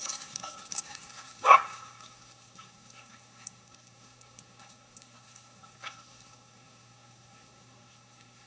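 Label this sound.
dog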